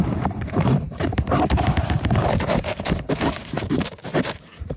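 Irregular crunches, scrapes and knocks close to the microphone, as snow and a small ice-fishing rod are handled on the ice.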